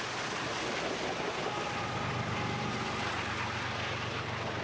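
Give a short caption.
Union Pacific Big Boy 4014, a 4-8-8-4 articulated steam locomotive, passing close at speed: a loud, steady rush of exhaust and running gear.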